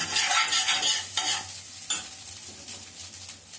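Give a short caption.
A spatula scraping and stirring cooked rice with fried carrots around a Healux pan over high heat, in quick irregular strokes with sizzling from the hot pan.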